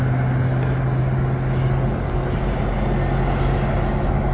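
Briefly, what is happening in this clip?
Road traffic passing, a line of cars and a van towing a trailer.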